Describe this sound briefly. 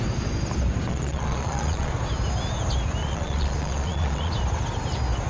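Open-field ambience: a steady high insect buzz.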